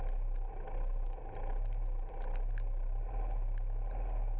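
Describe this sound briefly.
Yamaha SR400's air-cooled single-cylinder four-stroke engine idling steadily while the bike stands still, heard through a bike-mounted action camera's housing, with scattered sharp ticks.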